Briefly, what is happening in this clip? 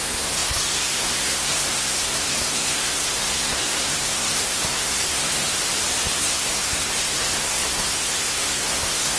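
Loud, steady static hiss, even and unbroken, strongest in the high end, with no other sound over it.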